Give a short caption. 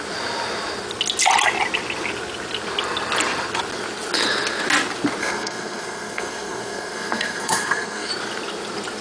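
Drinks being poured into a glass: drips and small splashes of liquid, with scattered clicks and knocks from bottles and caps being handled.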